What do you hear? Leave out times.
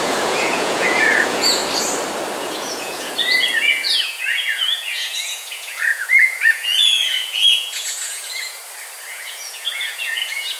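Songbirds chirping and trilling in dense, overlapping bursts, heaviest in three spells.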